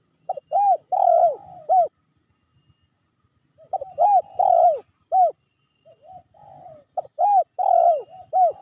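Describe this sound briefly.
Spotted dove cooing: about ten phrases of two to four arched coos each, with short pauses between phrases. This is the call used as a lure for spotted doves.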